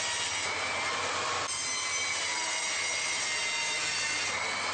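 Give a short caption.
A few light knocks of OSB boards being handled.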